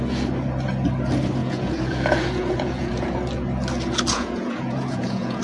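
Lay's Stax truffle potato crisps being bitten and chewed, with sharp crunches about one and a half and three and a half seconds in. Underneath is a low steady hum that stops about two-thirds of the way through.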